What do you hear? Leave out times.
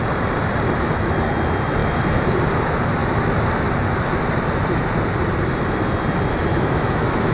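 Airflow and propeller noise of an RC model plane in flight, heard from its onboard camera: a steady loud rushing hiss with a thin, high motor whine that wavers slightly in pitch.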